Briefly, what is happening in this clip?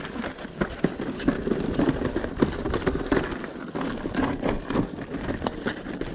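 Mountain bike descending a rough, rocky trail: tyres crunching and skittering over loose stones, with the frame, chain and parts rattling and knocking over the bumps.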